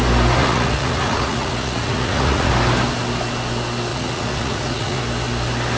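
A steady low hum under a faint rushing noise that swells a little about half a second in and again about two and a half seconds in.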